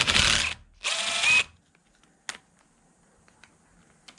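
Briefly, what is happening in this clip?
Hand ratchet clicking in short runs while backing out screws on a Cummins VGT turbo actuator housing.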